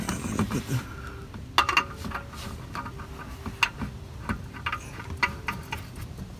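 Irregular light clicks and scrapes of a spin-on oil filter being fitted and threaded onto its mount by hand under the car.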